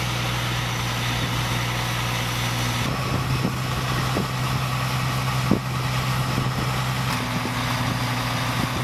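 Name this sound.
engine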